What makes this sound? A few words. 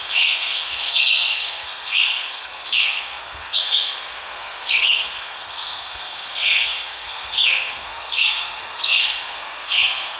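woodland calls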